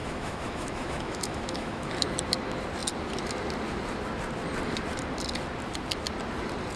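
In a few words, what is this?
knife reamer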